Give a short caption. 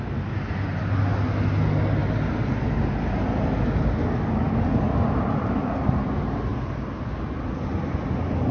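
A motor vehicle driving past close by.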